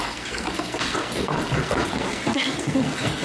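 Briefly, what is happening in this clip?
Doberman puppy romping on a hardwood floor: irregular scuffles, clicks and knocks mixed with dog noises.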